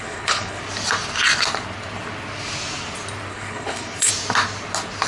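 Steel spoon scooping chopped onion out of a plastic bowl and into a steel bowl: sharp clicks and short scrapes of the spoon against the bowls, in two bunches about half a second in and about three and a half seconds in, over a steady low hum.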